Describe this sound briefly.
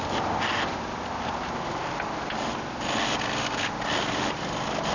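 Pencil hatching on drawing paper: faint scratchy strokes in irregular bursts, with a few small ticks.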